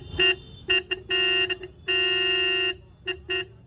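Motorcycle pressure horn sounded in a string of blasts at one steady pitch: several short toots and two longer blasts, about half a second and nearly a second long.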